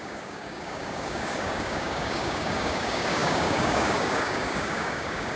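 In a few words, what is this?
ocean surf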